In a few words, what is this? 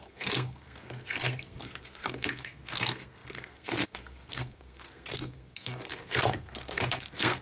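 slime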